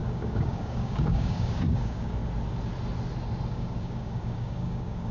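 Car engine idling, a steady low hum heard from inside the cabin. Three dull knocks come in the first two seconds, the third the loudest.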